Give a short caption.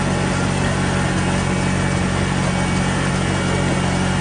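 Riding rice transplanter's engine running steadily as the machine drives through a flooded paddy planting seedlings.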